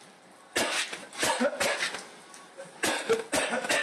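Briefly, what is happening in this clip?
Metal clanking and knocking from an engine hoist and the chain holding a hanging engine and gearbox as they are worked.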